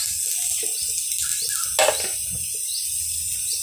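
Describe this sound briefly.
A thin crepe batter frying faintly on a hot iron griddle, with a soft sizzle that slowly dies down.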